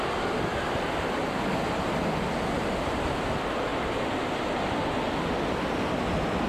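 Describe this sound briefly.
Steady loud rush of water and spray on a bowl water slide, heard from a camera carried by the rider as they slide through the enclosed tube and circle the bowl with its water jets.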